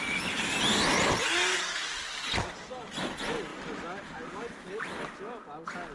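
Arrma Kraton 6S RC truck's electric motor whining up in pitch as it accelerates, with a rush of tyres spinning on icy pavement, then a single knock a little before two and a half seconds in.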